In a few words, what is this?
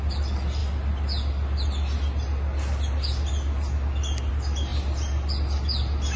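songbird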